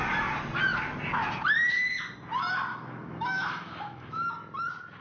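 A run of short honking bird calls, about two a second, growing quieter toward the end.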